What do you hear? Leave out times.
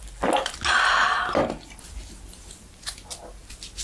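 Iced coffee being gulped from a glass mug.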